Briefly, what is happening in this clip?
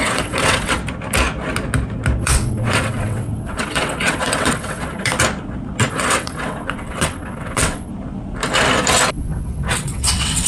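Hard 3D-printed plastic strap links clicking, knocking and rattling as they are handled and snapped together, in separate sharp clicks with short clattering runs.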